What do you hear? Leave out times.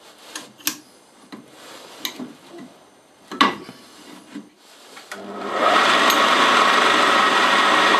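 A few clicks and knocks as the workpiece is set in the vise.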